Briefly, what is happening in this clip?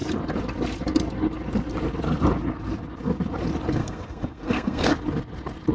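Vehicle driving on a rough road, heard from inside: a low rumble under irregular soft knocks and rattles.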